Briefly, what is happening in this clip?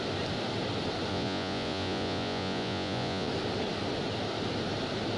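The Rhine Falls, a large river waterfall, pouring with a steady, unbroken rush of falling and churning water.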